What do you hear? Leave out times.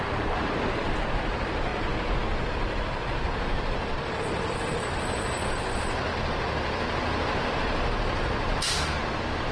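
Heavy diesel semi truck running with a steady rumble as it pulls a lowboy trailer forward.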